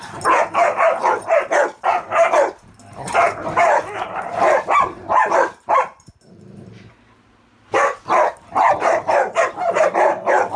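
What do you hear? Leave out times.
Dogs barking in rough play: rapid volleys of high-pitched play barks.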